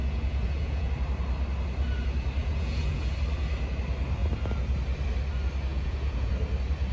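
Low, steady rumble of a distant Airbus A330-300 jet airliner high overhead, with wind buffeting the microphone.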